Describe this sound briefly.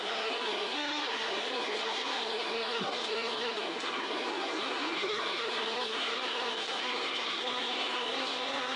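Audi Quattro Group B rally car's turbocharged five-cylinder engine heard from inside the cockpit at stage pace, its pitch rising and falling as it revs up and shifts through the gears. A few sharp knocks come through the body.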